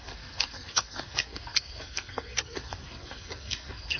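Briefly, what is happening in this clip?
Close-miked eating of potato noodles in soup: wet chewing smacks and mouth clicks at an irregular pace.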